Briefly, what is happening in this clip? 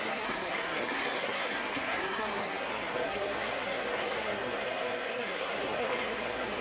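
MCW Metrobus double-decker heard from inside the lower deck while under way.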